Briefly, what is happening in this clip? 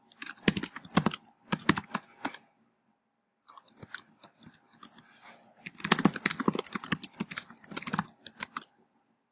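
Typing on a computer keyboard: quick runs of key clicks broken by short pauses.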